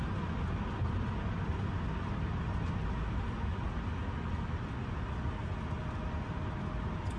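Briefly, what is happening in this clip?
Steady cabin noise of a 1985 Mercedes-Benz 380SE cruising at road speed: its V8 engine and tyres make a low, even noise.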